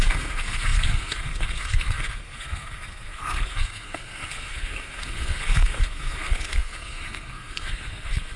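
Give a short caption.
Mountain bike descending a rough dirt trail, ridden with no chain fitted: steady tyre and wind rush with irregular knocks, rattles and thumps as the bike hits bumps.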